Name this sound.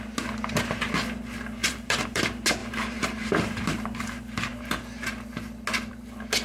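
spoon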